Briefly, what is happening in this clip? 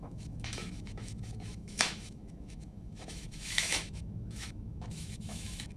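Scissors snipping and the rustle of the white padding being cut and pulled from a bamboo bansuri flute, with many small clicks.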